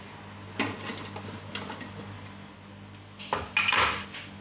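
Kitchen handling knocks and clatter as chopped green peppers are moved off a wooden cutting board into a plastic blender jar: a brief patter of knocks about a second in and a louder clatter of knocks around four seconds in.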